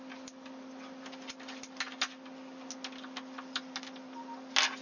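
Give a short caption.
Hard plastic clicks and knocks of PVC pipe being pushed into PVC elbow and tee fittings and set down on a wooden workbench, coming irregularly throughout.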